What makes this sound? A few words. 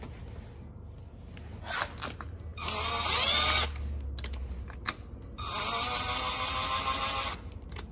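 impact driver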